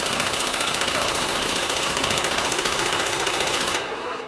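Tokyo Marui 417 electric blowback airsoft rifle firing one long full-auto burst, a fast, even clacking rattle of the motor and recoil-shock blowback bolt. It stops about three and a half seconds in and fades over about a second.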